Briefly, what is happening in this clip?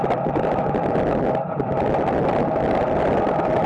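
Small-block Chevy V8 of a dirt-track street stock car running steadily, heard loud from inside the car's cockpit.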